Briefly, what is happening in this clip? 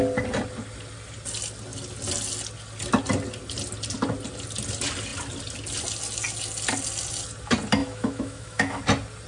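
Kitchen faucet running steadily into a stainless steel sink while mugs are rinsed by hand, with water splashing off them. A few sharp clinks and knocks of crockery against the sink.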